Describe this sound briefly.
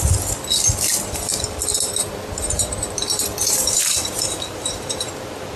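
Metal clinks and rattles of a Z-trap dog-proof raccoon trap and its chain being handled and set, with rustling of dry brush.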